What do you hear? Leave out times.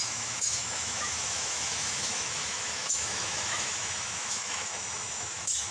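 Handheld gas soldering torch burning with a steady hiss as it heats a jewellery piece for soldering.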